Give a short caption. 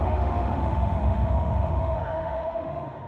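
A congregation shouting and praying aloud all at once.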